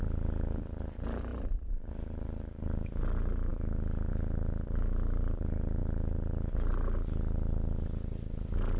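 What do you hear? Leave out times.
Tabby cat purring steadily, a low continuous rumble, while being stroked, with faint brushing sounds now and then.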